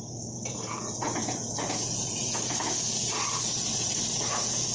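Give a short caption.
Egg masala sizzling in a non-stick frying pan.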